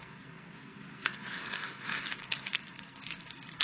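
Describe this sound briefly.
Hard plastic crankbait wobblers with treble hooks being handled on a wooden table: a run of light clicks, taps and rustles as a lure is picked up.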